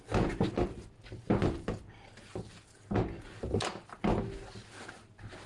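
Yeast dough being kneaded by hand in a plastic bowl, with rapeseed oil being worked in: irregular soft thumps, roughly one a second, as the hand presses and turns the dough and the bowl knocks on the counter.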